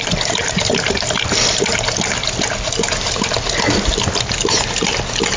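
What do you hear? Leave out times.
A German shorthaired pointer–Chesapeake Bay retriever mix lapping coffee with cream from a plastic bowl.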